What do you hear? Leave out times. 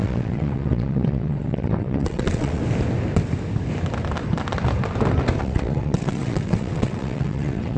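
Fireworks display: a continuous rumble of bangs and crackling, with many sharp reports scattered irregularly throughout.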